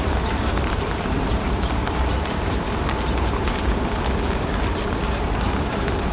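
Steady background ambience, a low even hum and hiss with faint, irregular small clicks and knocks scattered through it.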